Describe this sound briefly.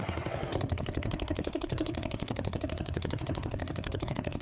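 Sustained automatic gunfire.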